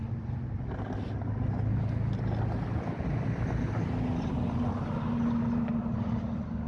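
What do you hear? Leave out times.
A motor vehicle engine running.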